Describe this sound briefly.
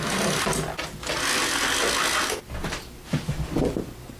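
A person moving about a small room and handling things: rustling and a run of rapid rattling clatter, with a few sharp knocks.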